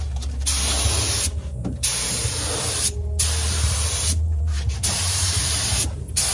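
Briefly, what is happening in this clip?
Gravity-feed air spray gun spraying epoxy primer onto bare sandblasted steel wheels.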